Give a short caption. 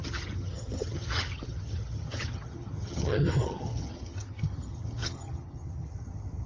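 Footsteps of a person walking through tall grass and brush at a steady pace, with the rustle of stems against legs.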